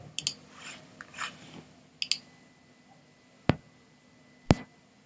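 Handling noises: soft rustles and light clicks, then two sharp knocks about a second apart, the second the loudest. A faint steady high tone starts about two and a half seconds in.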